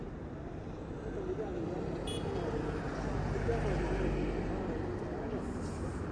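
Street traffic noise: a steady low rumble of vehicles that swells as one passes around the middle, with the faint chatter of people on the street. A man's voice starts to speak near the end.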